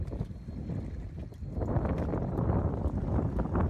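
Wind blowing across the microphone on an open boat, a loud low noise that grows stronger and spreads higher about two seconds in.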